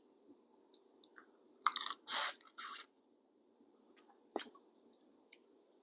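Close-miked eating of a seafood boil: wet, crunchy bites and chewing of shrimp and crawfish, loudest in a short cluster a little after one and a half seconds in, with a sharp click about four and a half seconds in and small ticks between.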